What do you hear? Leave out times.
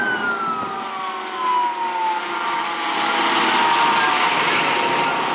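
Fire truck sirens on responding ladder trucks: first a siren wailing slowly up and down over the truck's engine; after a cut, another siren winds down in pitch in repeated sweeps with steady tones held alongside.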